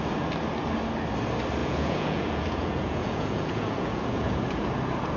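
Steady city street traffic noise, with faint light ticks about once a second.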